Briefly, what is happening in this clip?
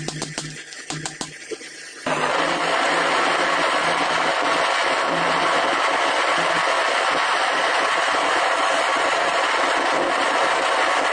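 A run of sharp clicks.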